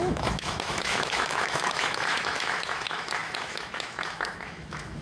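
Audience applauding, the clapping thinning out and dying away about four and a half seconds in.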